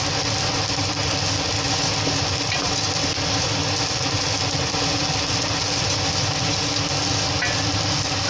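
Rice frying in a nonstick pot as a wooden spoon stirs it: the grains rustle and scrape with a light sizzle over a steady hum, with a couple of faint taps of the spoon.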